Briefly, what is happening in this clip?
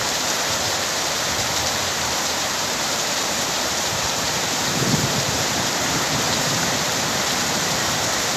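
Heavy rain pouring steadily onto a lawn and garden trees, an even hiss that keeps up without letup.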